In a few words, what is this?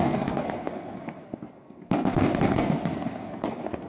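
firecrackers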